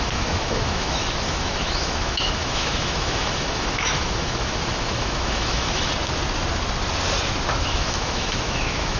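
Light, scattered metallic clicks and a few short high squeaks over a steady low hum, as a rust-seized front spindle is worked off a Ford Ranger's front axle shaft by hand.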